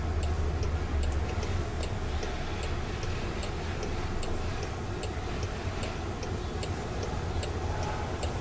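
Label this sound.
ticking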